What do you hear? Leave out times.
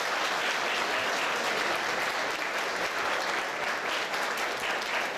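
Audience applauding.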